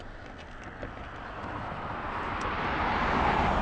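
A car driving past on the road, its tyre and engine noise swelling steadily to a peak near the end.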